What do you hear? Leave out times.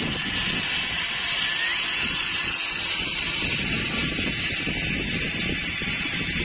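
Steady rushing, rumbling noise of a sky cycle riding along an overhead steel cable: the pulley wheels rolling on the cable, mixed with wind on the microphone.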